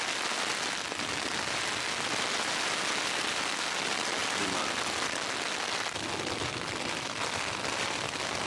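Heavy rain pouring down on a cheap Decathlon tent, heard from inside the tent as a loud, steady rush of rain on the fabric.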